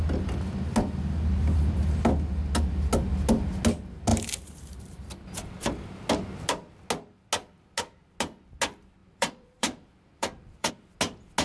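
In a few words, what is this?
power drill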